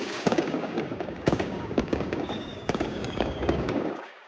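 New Year's Eve fireworks going off all around: a dense run of bangs, cracks and pops over a continuous crackle. A high whistle falls slightly in pitch for about a second in the middle, and the barrage thins out near the end.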